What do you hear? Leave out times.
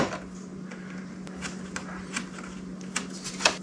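Light clicks and taps of hard plastic being handled as a sportbike's plastic inner fender liner and push rivets are fitted by hand.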